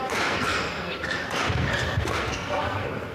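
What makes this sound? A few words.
badminton racket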